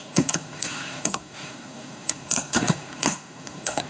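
Computer keyboard being typed on: irregular keystroke clicks in short runs with brief pauses between them.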